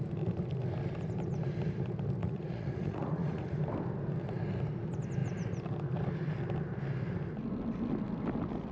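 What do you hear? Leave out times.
Steady noise from riding a road bicycle, tyre roar and rushing air with a low hum.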